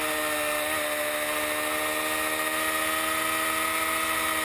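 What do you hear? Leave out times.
Honda CBR600RR's inline-four engine running hard on track, heard from a camera on the bike's fairing. The revs rise and fall through the lap, with several short, sharp dips in pitch at the gear changes.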